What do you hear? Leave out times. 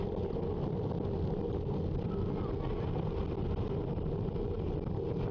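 Wooden roller coaster train running at speed along its track: a steady, loud rumble and clatter of the wheels on the wooden structure, with wind on the microphone.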